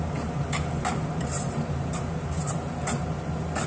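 Metal spatula scraping and knocking against a non-stick kadai while stirring and roasting a thick tomato-cashew masala, in irregular strokes about two a second.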